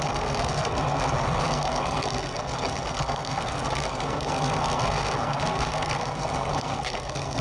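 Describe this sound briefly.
Road bicycle riding at race speed, heard from an onboard camera.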